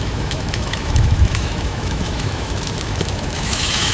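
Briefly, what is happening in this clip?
Wood fire crackling under a flat stone slab with fish cooking on it, with scattered light knocks as the fish are moved about with bamboo sticks.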